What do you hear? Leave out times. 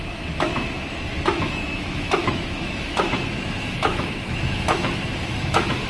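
Full rotary die cutting machine running.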